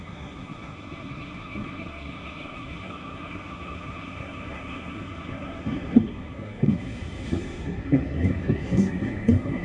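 Southern Class 377 electric multiple unit running into the platform with a steady electric whine. From about five and a half seconds in, its wheels thud over the rail joints more and more often as it draws close and passes.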